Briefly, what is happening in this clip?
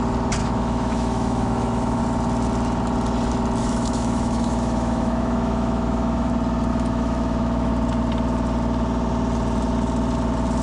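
Engine of a compact construction machine running steadily at constant speed, with no revving.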